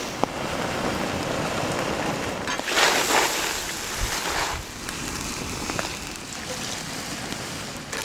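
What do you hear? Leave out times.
Pot of crayfish boiling: a steady watery bubbling and hissing.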